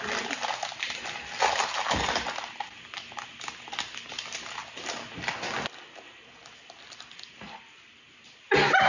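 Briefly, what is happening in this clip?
Parchment paper rustling and crinkling as it is handled and peeled from a soft cheesecake on a ceramic plate.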